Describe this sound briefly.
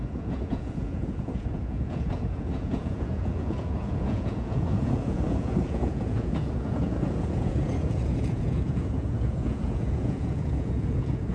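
New York City subway trains approaching on two tracks and passing close by, the nearer one a B train of R68 cars. The wheels rumble and clatter steadily over the rail joints, growing louder through the whole stretch.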